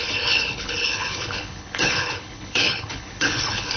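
Metal spoon stirring flour soup in a stainless steel pot, scraping round the pot and knocking sharply against its side about three times in the second half.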